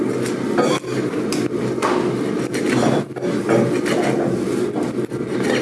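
A large kitchen knife slicing and scraping through a skate's wing on a plastic cutting board, with irregular short scrapes and knocks of the blade, over a steady low hum.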